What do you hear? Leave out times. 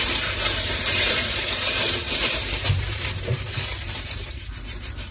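Thin plastic disposable gloves crinkling and rustling as salt is shaken onto raw chicken breasts in a glass bowl and rubbed in by hand.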